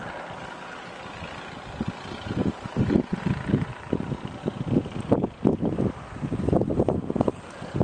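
Wind buffeting the camera microphone outdoors: a steady low hiss that turns, about two seconds in, into irregular, loud low rumbling gusts.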